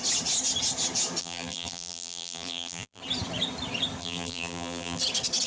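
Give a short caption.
A flock of budgerigars chattering with dense, rapid, high chirps and warbles, over a steady low hum.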